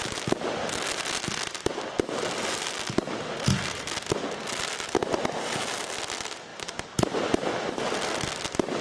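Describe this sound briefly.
Aerial fireworks going off in rapid succession: a near-continuous run of sharp launch and burst reports over a steady rush of noise, with hardly a pause.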